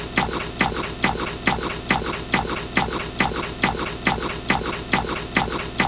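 Ticking clock, a sharp, even tick a little over twice a second.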